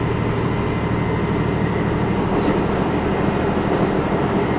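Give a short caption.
Steady running sound of a KiHa 25 diesel railcar heard from on board: the diesel engine's steady drone mixed with wheel-on-rail noise.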